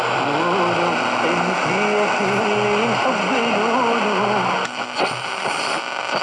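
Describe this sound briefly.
Homemade medium-wave superheterodyne transistor radio playing through its speaker during a reception test: a loud hiss of static.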